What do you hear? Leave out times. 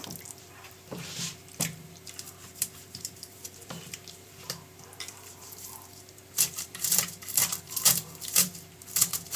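Kitchen knife scraping the scales off the skin of a salmon fillet on a wooden cutting board.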